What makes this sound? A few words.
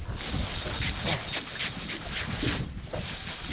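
fishing reel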